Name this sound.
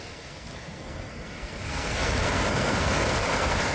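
sea waves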